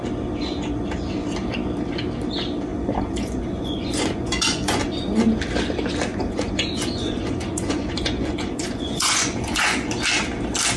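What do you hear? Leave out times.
A metal spoon and fork clinking and scraping against stainless steel bowls and a tray while eating.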